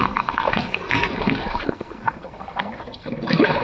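A solo pack canoe being paddled with a double-bladed paddle. A quick run of knocks comes in the first second, with a louder one just after, as the paddle meets the hull, and water splashes from the paddle strokes.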